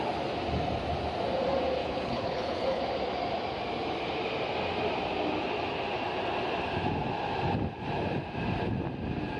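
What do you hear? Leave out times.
Taipei Metro C371 refurbished train pulling into an underground station and braking to a stop.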